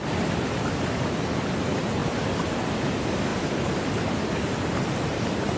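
Waterfall at close range: a loud, steady rushing noise that comes in suddenly a moment in.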